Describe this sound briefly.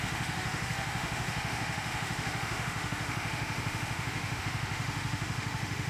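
Small 7 hp engine on a portable milking machine, running steadily at an even speed to drive the vacuum pump.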